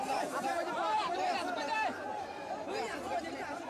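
Dense crowd chatter: many voices talking and calling out at once, overlapping steadily throughout.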